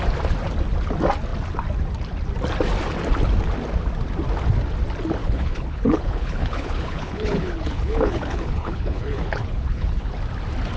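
Steady low wind rumble on the microphone with water lapping against the rocks, and a few faint, brief pitched sounds on top.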